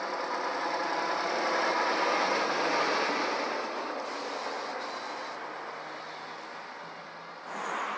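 Lorry passing on the road, its engine and tyre noise swelling to a peak one and a half to two and a half seconds in and then fading away. Near the end another vehicle comes up loudly.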